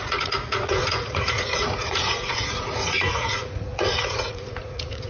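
Metal spoon stirring lemon peel, ginger and turmeric tea in a stainless steel saucepan, scraping and clinking against the pan, with a few sharper knocks about one, three and four seconds in.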